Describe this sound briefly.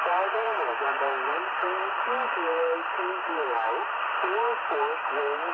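Tecsun PL-330 portable shortwave receiver's speaker playing the Canadian Coast Guard marine weather broadcast on 2749 kHz upper sideband: a voice reads the forecast through steady static and hiss, with the thin, telephone-like sound of single-sideband reception.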